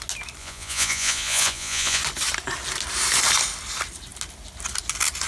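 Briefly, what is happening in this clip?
Clear plastic page protector being handled and pressed flat by hand, with light crinkling and scattered sharp clicks as double-sided tape is worked along its edge.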